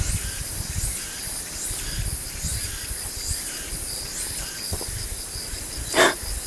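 Insects chirping: a steady high buzz with repeated short chirps above it, over low, uneven thuds and rustling of footsteps on a trail. One brief louder sound comes about five and a half seconds in.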